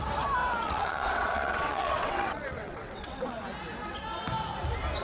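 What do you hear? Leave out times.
Men's volleyball rallies in a large gym: the ball is struck with sharp slaps and thuds several times, under steady shouting and cheering from players and spectators, echoing in the hall.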